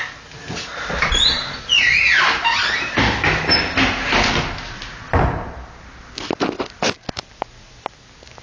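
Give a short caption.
A door being handled, with scuffs and knocks.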